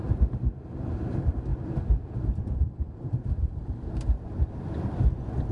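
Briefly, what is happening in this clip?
A car driving through city streets: a steady low rumble of engine and road noise.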